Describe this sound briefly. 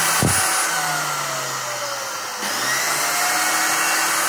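Handheld electric power tool running on wood.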